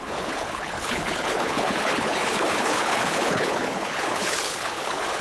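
A shallow stream rushing over rocks, a steady water noise that swells up over the first second.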